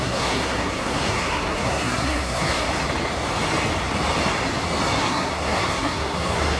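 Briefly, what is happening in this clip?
Freight train of container flatcars passing close by at speed: a steady rumble with the wheels clattering over rail joints in a repeating rhythm.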